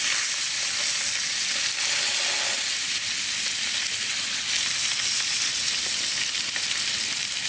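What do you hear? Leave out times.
Brown trout fillet laid skin-down into hot butter in a small frying pan on a propane camp stove.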